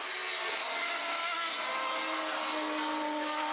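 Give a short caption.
Open-wheel race cars' V8 engines running hard through fast bends, several cars overlapping.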